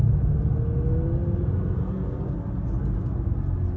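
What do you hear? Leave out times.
McLaren 720S's twin-turbo V8 engine running while the car drives, heard from inside the cabin over a steady low road rumble.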